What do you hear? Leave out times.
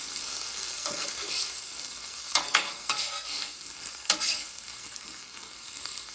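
Diced potatoes and chorizo sizzling on a flat-top griddle while metal spatulas scrape and clack against the steel, turning them over.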